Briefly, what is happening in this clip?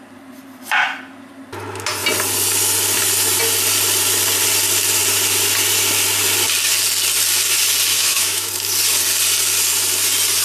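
A knife chopping on a cutting board: a quick run of about six cuts.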